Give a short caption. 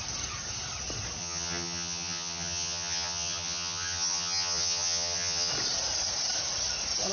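A roosting bat colony squeaking overhead: a dense, shrill, unbroken chatter of many small calls.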